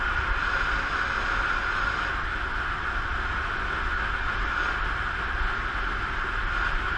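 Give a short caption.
Steady rush of wind and tyre noise from travelling fast on an asphalt road, with low wind rumble on the microphone.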